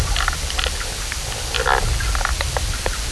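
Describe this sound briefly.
Underwater audio from a camera moving with a trolled lure: a steady low rumble of water flowing past, with many faint, irregular clicks and ticks.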